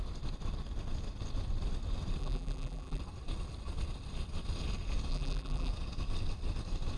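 Wind buffeting the microphone, an uneven low rumble that rises and falls in gusts.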